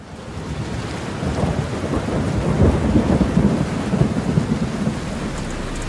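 Low rumbling noise with a rain-like hiss, fading in from silence at the start and swelling to its loudest about two and a half seconds in.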